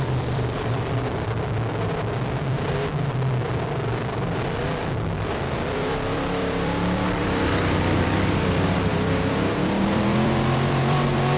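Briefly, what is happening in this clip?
Off-road autocross race vehicle's engine at racing pace, its pitch climbing and dropping back again and again as it accelerates, shifts and lifts through the turns, over a constant rough noise of tyres and dirt.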